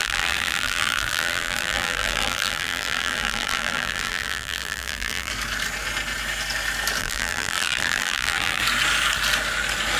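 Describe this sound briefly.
Motorized plastic toy car racing track running, its gears whirring and clicking steadily as small plastic toy cars run along the track.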